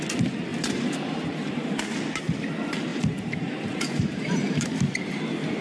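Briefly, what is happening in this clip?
Badminton rackets striking a feathered shuttlecock in a fast doubles rally: a string of sharp hits at uneven intervals over the hum of an indoor arena.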